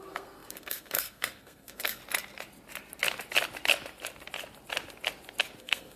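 Metal tube sections of a home-made giant automatic centre punch being screwed together by hand: a run of irregular sharp clicks and taps, a few each second, starting about half a second in.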